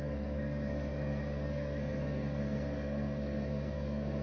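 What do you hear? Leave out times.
Small boat's outboard motor running at a steady cruising speed while under way.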